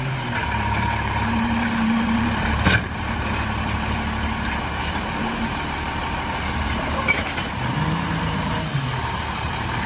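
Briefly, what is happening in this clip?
Diesel Autocar WXLL garbage truck with a McNeilus Autoreach side-loader running steadily.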